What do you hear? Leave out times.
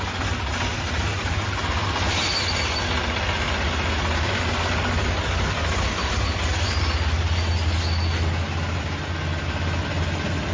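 Massey Ferguson 245 DI tractor's diesel engine running at low speed while the tractor is driven slowly, a steady low hum, with a few short clicks along the way.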